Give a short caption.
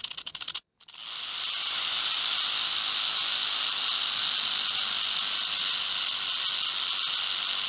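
A snake's long, steady hissing buzz.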